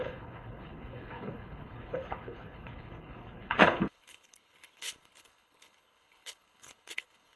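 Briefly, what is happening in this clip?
Serpentine belt being worked over the engine pulleys by hand: rubber rubbing and light clicks and knocks of the belt against pulleys and brackets.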